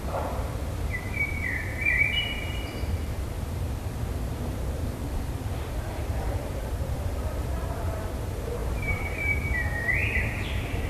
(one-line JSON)
{"title": "Milano, Italia - il cortile sul retro", "date": "2015-05-29 16:21:00", "description": "cortile molto calmo, cinguettii", "latitude": "45.46", "longitude": "9.21", "altitude": "124", "timezone": "Europe/Rome"}